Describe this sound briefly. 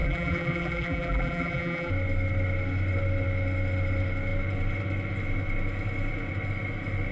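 Volvo L70 wheel loader's diesel engine heard from inside the cab, running steadily under load while pushing snow.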